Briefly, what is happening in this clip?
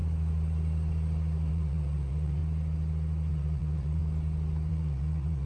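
Heavy truck's diesel engine running at steady revs, a constant low drone with no change in pitch.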